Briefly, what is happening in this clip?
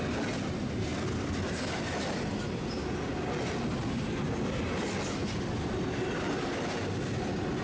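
Freight train cars rolling past close by, a steady loud rumble with wheels clicking over rail joints and short bits of wheel squeal now and then.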